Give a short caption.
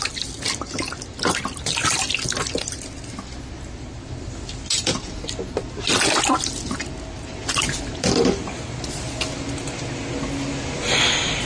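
Shallow water splashing and sloshing in a plastic tub as an African bullfrog lunges at and grapples with a white mouse.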